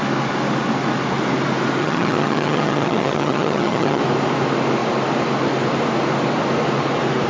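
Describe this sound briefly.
Cooling fans of several PCs whose Nvidia graphics cards are folding at close to 100% load: a steady, even whir with a faint low hum.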